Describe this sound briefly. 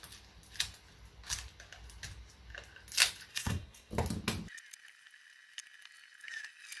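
Light handling noises: scattered clicks, taps and rustles as hands open a packet of two-part epoxy putty and press the putty onto the metal body and frame of an old oil lamp.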